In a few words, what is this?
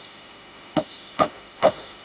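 hammer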